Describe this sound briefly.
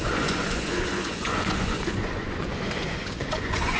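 Mountain bike riding down a rough dirt downhill trail: a steady rushing noise from tyres and air, broken by frequent sharp rattles and knocks as the bike goes over bumps.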